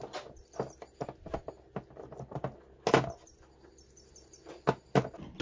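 Sharp clicks and clinks of small metal parts and a screwdriver being handled while a Toyota 1UZ-FE idle air control stepper motor is taken apart, the loudest about three seconds in and near the end. Birds chirp faintly in the background.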